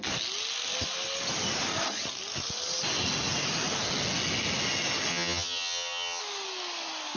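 Angle grinder with a cutting wheel starting up and grinding through an electrical wire inside a microwave, throwing sparks. About five and a half seconds in it is released and the motor winds down, its whine falling steadily in pitch.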